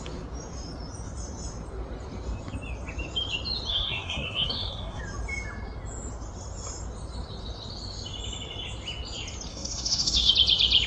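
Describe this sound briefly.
Birds chirping and singing on and off, with three louder bouts of rapid chirping.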